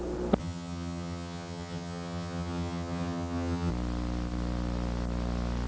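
Steady electrical hum with a click about half a second in.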